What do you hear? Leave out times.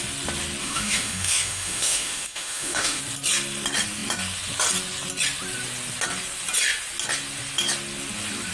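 Diced vegetables sizzling in hot oil in a kadai while a metal spatula stirs and tosses them.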